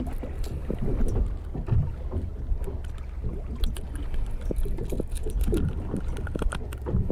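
Wind rumbling steadily on the microphone, with scattered small clicks and rattles as the treble hooks of a jerk bait are worked free of a speckled trout's mouth with pliers.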